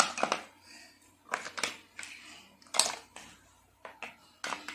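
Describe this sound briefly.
Small plastic toy kitchen pieces clicking and clattering as they are set one by one into a hard plastic carry case.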